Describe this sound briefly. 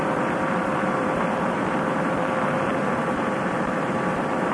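Two-stroke Vittorazi Moster paramotor engine and propeller running steadily in cruise flight, a constant drone with wind noise. It is heard through a Bluetooth headset microphone that cuts off all the treble.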